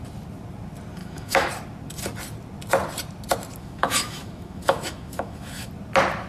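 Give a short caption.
Chef's knife chopping tomatoes on a wooden cutting board.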